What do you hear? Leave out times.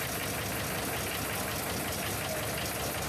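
Tractor engine idling steadily with an even, rapid knocking beat.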